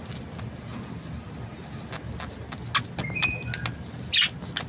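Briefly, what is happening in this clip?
Budgerigars chattering in a cage.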